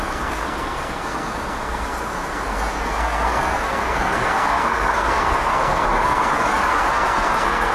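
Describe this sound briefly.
Busy city street traffic.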